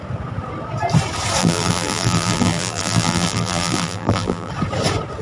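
Plastic carrier bags rustling and crinkling, with irregular crackles and light knocks, as items are packed into a cardboard box; the handling starts about half a second in.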